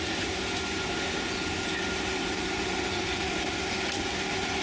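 BMW GINA concept car running at a steady idle, an even mechanical hum with noise, with one sharp click about four seconds in.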